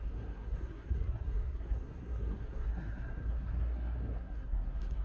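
Street ambience: a steady low rumble of road traffic, with a few faint, evenly spaced high chirps about half a second in.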